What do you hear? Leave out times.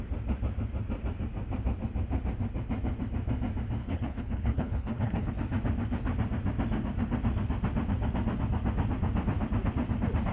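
Steam locomotive hauling a freight train and working hard, its exhaust beating steadily and rapidly.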